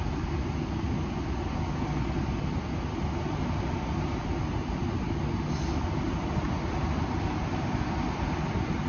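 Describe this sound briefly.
Car driving at steady speed, heard from inside the cabin: a continuous low engine and tyre rumble on the road.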